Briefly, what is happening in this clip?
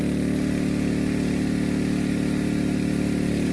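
A small engine driving a water pump, running steadily at one even speed. It powers the jet of water that drills the well.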